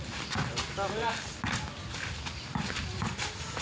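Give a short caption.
A basketball bouncing on a concrete court amid players' rubber sandals slapping and scuffing.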